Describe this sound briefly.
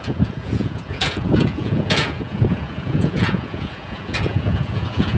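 Pickup truck loaded with bricks driving along a rough dirt road, heard from the open cargo bed: a steady low rumble of engine and road noise, with about six sharp knocks as it jolts over bumps.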